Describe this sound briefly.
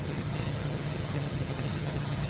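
Loaded covered hopper cars of a sand train rolling past, wheels clicking and clacking over the rail joints.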